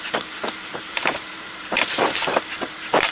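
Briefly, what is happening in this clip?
Small clicks and knocks of hands handling a metal engine heater body and a tube of sealant on a workbench, with three sharper knocks.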